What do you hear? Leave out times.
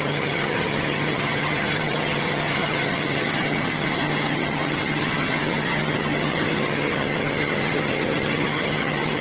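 Steady hum and rush of boiler-room machinery running.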